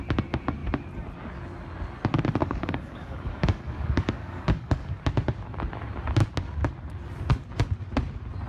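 Aerial fireworks shells bursting in an irregular, rapid string of sharp bangs and crackles, with a dense flurry of reports about two seconds in.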